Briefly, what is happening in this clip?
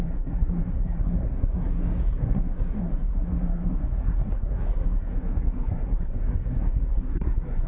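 Steady engine drone and road rumble inside the cabin of a car driving on a highway.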